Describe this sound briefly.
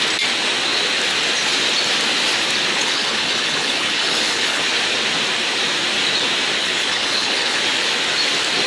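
Steady rushing of flowing stream water.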